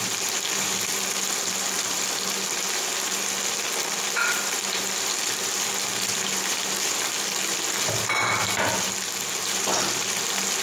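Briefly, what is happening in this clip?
Diced onion, red pepper and green peppers sizzling in oil in a nonstick frying pan, a steady hiss.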